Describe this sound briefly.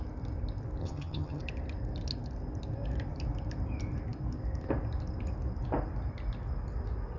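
Summer-night outdoor ambience: a steady, high insect trill runs over a low, steady rumble.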